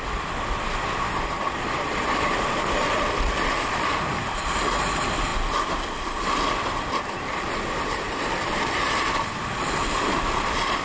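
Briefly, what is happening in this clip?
Steady rush of wind over the microphone mixed with skis sliding and scraping on packed snow during a continuous downhill ski run, with a few louder stretches of scraping.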